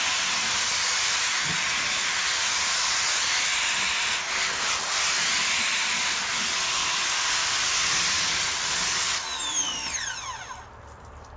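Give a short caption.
Pressure washer spraying through a wheeled multi-jet undercarriage sprayer, water jets hissing against a pickup truck's underside.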